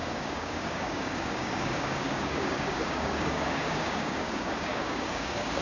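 City street traffic: cars passing in a steady noise that swells near the end as cars come close.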